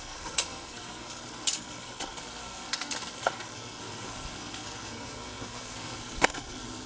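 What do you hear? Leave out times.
Motor-driven rotating drum screener for worm castings running with a steady hum, under scattered clicks and knocks.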